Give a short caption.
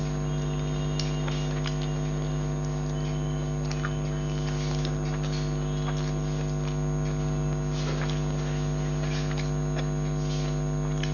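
Steady electrical mains hum, the loudest sound, with soft, scattered clicks and smacks of someone chewing and eating by hand over it.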